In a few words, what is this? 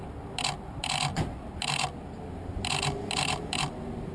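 camera shutter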